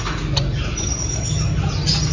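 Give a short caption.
Finches chirping.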